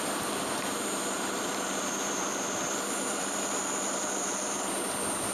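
Cicadas droning in a steady, high-pitched chorus over an even hiss of wind; a second, higher-pitched cicada joins about halfway through as the first fades.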